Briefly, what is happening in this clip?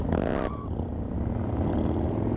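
Harley-Davidson V-twin motorcycle engine running under way, heard from the rider's seat, its pitch rising and falling as the rider accelerates and eases off.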